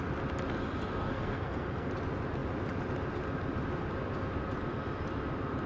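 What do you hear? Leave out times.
Siemens ACS-64 electric locomotive hauling Amfleet coaches, moving slowly with a steady rumble, a faint high steady whine and a few light clicks.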